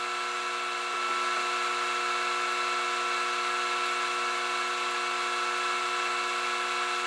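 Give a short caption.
Milling machine running as an end mill machines a small key held in a collet block: a steady whine of several tones.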